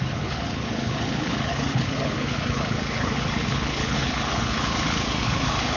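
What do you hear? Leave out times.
A small engine running steadily, with the chatter of a walking crowd over it.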